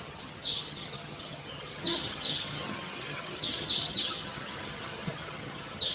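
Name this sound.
bird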